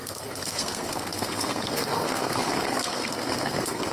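Tilapia pindang broth boiling in a wide aluminium wok over a wood fire: a dense, steady bubbling with many small crackles.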